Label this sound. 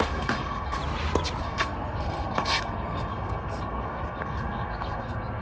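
tennis ball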